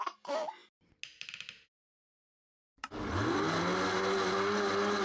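A few short blips and a brief rattle, then about three seconds in a click and a kitchen blender's motor spinning up and running steadily, blending the juice.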